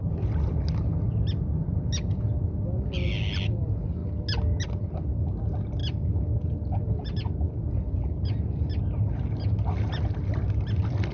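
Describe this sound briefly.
Steady low wind rumble on the microphone, with scattered short high chirps from birds.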